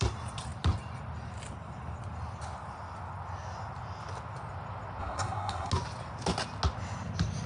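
Basketball bouncing on a concrete driveway. Two bounces come early, about two-thirds of a second apart. After a pause there is a run of five quicker bounces near the end, fading a little.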